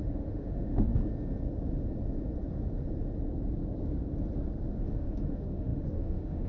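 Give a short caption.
Steady low road and engine rumble of a vehicle driving at motorway speed, heard from inside the cabin.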